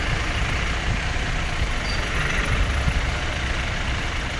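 A motor vehicle's engine running, a steady low rumble.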